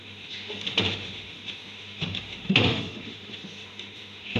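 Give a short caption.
Hands kneading and pressing crumbly pie dough in a metal tray: irregular soft thumps and knocks of dough and hands against the tray.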